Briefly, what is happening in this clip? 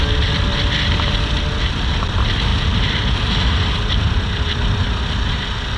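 Wind noise on the microphone of a motorcycle-mounted camera, over the steady engine and road noise of a motorcycle riding along.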